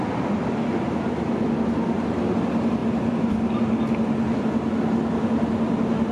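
Diesel engines of parked fire apparatus running steadily, with a steady hum that comes in about half a second in and holds.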